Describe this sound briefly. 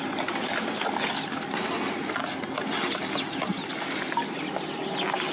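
Scattered sharp clicks and taps from a mother dog and her puppies feeding at a bowl and moving about on dry, gravelly ground.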